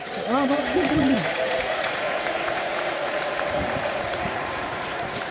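A large congregation applauding: clapping builds about a second in and then holds steady, with a brief raised voice near the start.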